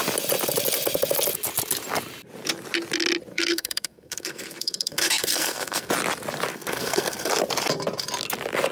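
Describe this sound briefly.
Cooking and handling sounds at a cast-iron cauldron on a wood-burning stove: irregular metal scrapes, clicks and crackles.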